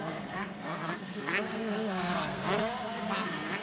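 Several 125cc two-stroke motocross bikes racing together, their engines overlapping and repeatedly revving up and dropping back in pitch.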